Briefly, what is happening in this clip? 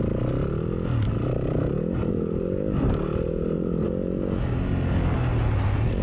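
Yamaha WR four-stroke single-cylinder enduro motorcycle being ridden hard off-road, its engine revving up and down as the rider works the throttle and gears.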